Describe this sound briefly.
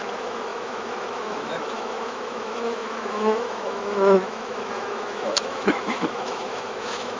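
Honeybees buzzing steadily around an open hive as a frame thick with bees is lifted out.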